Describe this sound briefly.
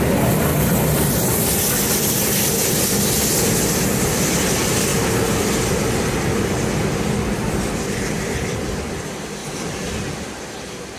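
A train running past on the rails with wheel clatter.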